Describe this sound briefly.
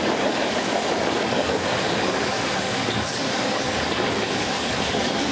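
Freight train cars rolling past close by, their steel wheels running on the rails in a loud, steady stream of noise.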